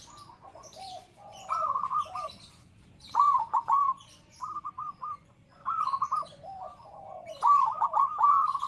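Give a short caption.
Zebra dove (perkutut) cooing.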